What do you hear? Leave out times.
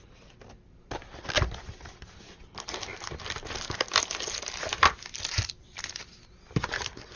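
Foil trading-card packs crinkling in irregular bursts as they are pulled from an opened cardboard hobby box and handled, with a few sharp clicks along the way.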